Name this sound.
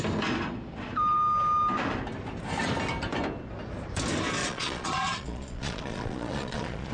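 scrap metal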